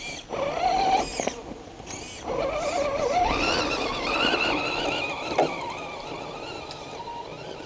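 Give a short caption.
An Axial SCX10 Honcho RC rock crawler's electric motor and gear drive whining, the pitch rising and falling as the throttle is worked. There are a few sharp knocks along the way.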